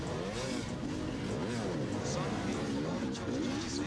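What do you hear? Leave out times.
Several enduro dirt bike engines revving up and down at low speed.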